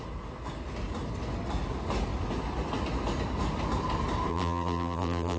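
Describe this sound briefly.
R62A New York subway train running on elevated track.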